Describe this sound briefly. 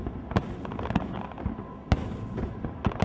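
Aerial fireworks shells bursting in quick succession, many sharp reports over a continuous crackle and rumble.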